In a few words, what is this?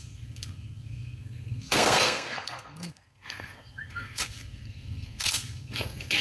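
gunshot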